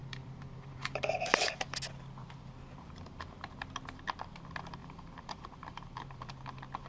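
Ratcheting screwdriver clicking in quick runs as it drives screws through a plastic leaf-blower fan housing into the engine, with a louder clatter of the plastic housing being handled about half a second in. A low steady hum sits underneath.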